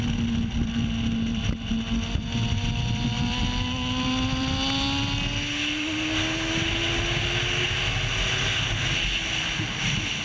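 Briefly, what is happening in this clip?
Racing sidecar outfit's engine running hard at speed on a race track, its pitch rising and falling several times through the corners.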